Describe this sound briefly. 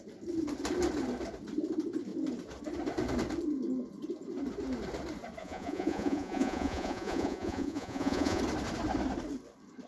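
Several domestic pigeons cooing in a loft, their low, rolling coos overlapping one after another. A rushing noise comes and goes underneath.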